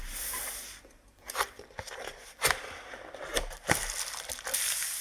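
Packaging being handled and opened in an unboxing: crinkling and rustling of wrapping material, with several sharp clicks and knocks in between.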